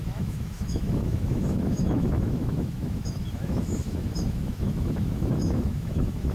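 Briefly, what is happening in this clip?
Wind buffeting the microphone as a steady low rumble, with faint bird chirps.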